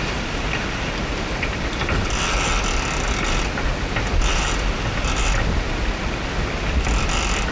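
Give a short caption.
Sailboat rigging: a sheet running through ratchet blocks in four short spells of rapid clicking.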